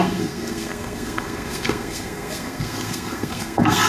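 Kitchen knife on a wooden chopping board while handling shredded cabbage: a sharp knock at the start, a few light taps, then a louder, brief scraping clatter near the end as the shreds are swept off the board.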